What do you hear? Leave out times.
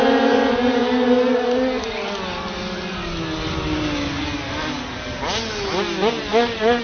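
A pack of 85cc two-stroke speedway bikes racing, their engines held at high revs with the pitch wavering as the riders work the throttle through the bends.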